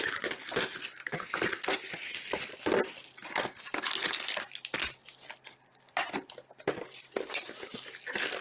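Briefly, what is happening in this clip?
Plastic shrink-wrap being torn off and crumpled from sealed trading-card boxes, with the cardboard boxes and foil card packs being handled. It is an irregular run of crinkling and tearing with brief pauses.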